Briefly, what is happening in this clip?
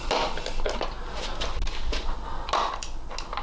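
Close, irregular clicks, knocks and rustling as handheld ghost-hunting meters are handled and switched off, over a low steady hum.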